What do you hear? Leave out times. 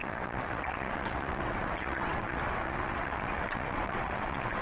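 Kayak moving over calm water.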